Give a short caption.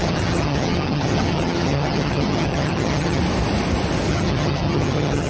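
Steady rush of a fast-flowing mountain river running over rocks.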